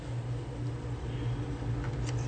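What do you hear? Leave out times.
Scattered small plastic clicks and rattles of AA batteries being taken out of and refitted in a plastic battery compartment, over a steady low hum.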